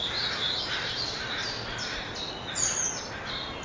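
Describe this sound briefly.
Birds singing in the countryside, a chorus of small songbirds with rapid trills and chirps.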